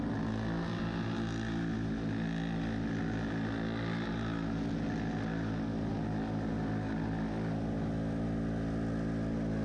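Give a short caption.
Can-Am Outlander 400 XT ATV's single-cylinder engine running under throttle.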